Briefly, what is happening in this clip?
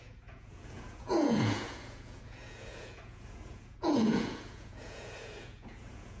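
A man breathing out hard with the effort of each cable-exercise rep.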